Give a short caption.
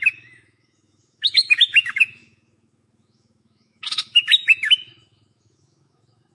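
Caged decoy bulbul singing.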